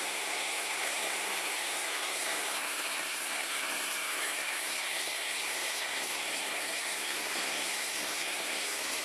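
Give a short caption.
8-inch air sander with an 80-grit disc running steadily against a plastic bumper cover, grinding the slag off the welded seams: a loud, constant hiss with a faint wavering hum as the disc bears on the plastic.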